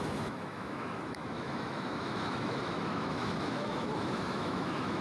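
Storm surf breaking against a sea wall: a continuous rushing noise with wind on the microphone, swelling a little towards the end. A single sharp click cuts through a little over a second in.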